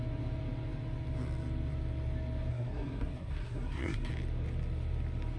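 Steady low machine rumble with a constant hum running underneath, with a brief plastic scrape a little after three and a half seconds in as the seat back's trim panel is pried at the edge.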